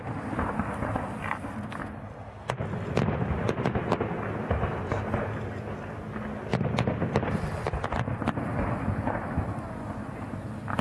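Aerial fireworks display: rapid sharp pops and bangs of bursting shells over a continuous low rumble, with fresh volleys growing louder about two and a half and six and a half seconds in.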